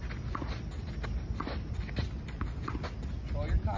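Tennis racquet strings striking the ball on forehands, three sharp hits about 1.2 seconds apart, another just at the end, with fainter knocks of the ball bouncing on the court between them.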